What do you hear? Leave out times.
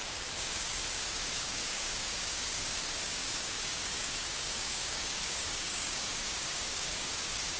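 Steady white noise: an even, unchanging hiss, strongest in the treble.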